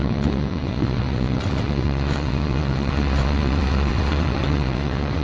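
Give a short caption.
Hino truck's diesel engine running under way, heard from inside the cab with road noise, its low drone shifting in strength and pitch. There are a few sharp knocks or rattles from the cab.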